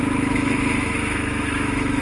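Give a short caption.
Road vehicle's engine running at a steady cruise, with road and wind noise.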